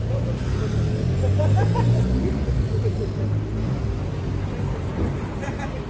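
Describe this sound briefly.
City street traffic at a busy junction: car and truck engines running.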